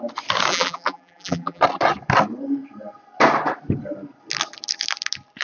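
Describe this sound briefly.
Foil-wrapped Upper Deck Ice hockey card packs crinkling and rustling in irregular bursts as they are pulled from their cardboard box and stacked, with short light taps as packs are set down on the table.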